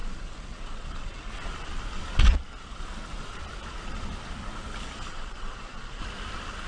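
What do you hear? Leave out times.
Wind buffeting the microphone of a wearable camera while wingfoiling, over the rush and slap of water against the board, with a few sharp knocks along the way.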